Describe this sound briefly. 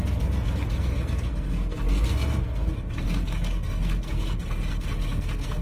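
1965 Ford F-250's 352 V8 idling while it warms up after a cold start.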